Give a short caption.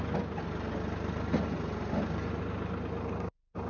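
Swaraj 963 FE tractor's diesel engine running steadily while it pulls a reversible mouldboard plough.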